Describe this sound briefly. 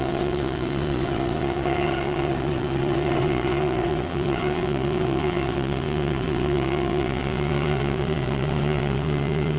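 Aircraft pushback tug's engine running as the tug drives, its pitch stepping up in stages.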